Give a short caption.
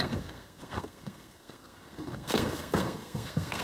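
Footsteps on the ice-covered rocks of a lava tube floor: a few scuffs, a short lull.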